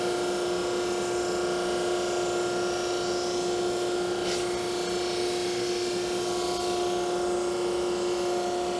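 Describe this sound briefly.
A single-ended drum sander running with a steady hum, a hardwood veneer piece passing through with a sanding hiss.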